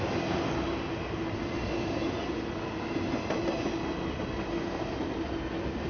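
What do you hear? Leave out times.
Double-stack intermodal container cars rolling past at speed: a steady rumble and clatter of steel wheels on the rail, with a steady droning tone underneath and a few sharp clanks.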